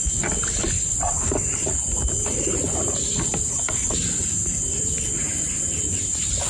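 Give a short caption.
Soft wet slaps and rubbing of a hand working turmeric powder into raw snakehead fish on a tray, with scattered small taps as the fish are picked up and set down. Under it runs a steady high-pitched drone of insects.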